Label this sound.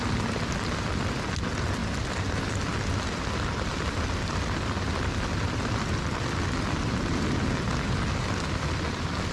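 rain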